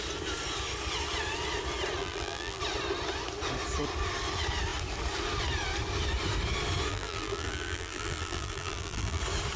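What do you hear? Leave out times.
Remote-control dump truck's small electric drive motor and gearbox whining steadily as it drives, over a low rumble.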